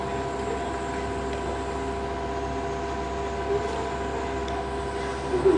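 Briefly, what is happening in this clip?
Steady household appliance hum with several fixed tones.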